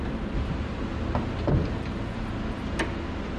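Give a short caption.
Scattered metallic clicks and knocks of hand tools working the nut on a new anti-roll bar link in a car's front wheel arch, over a steady fan-like hiss.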